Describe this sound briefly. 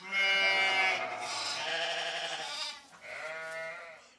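Sheep bleating: about four drawn-out bleats one after another.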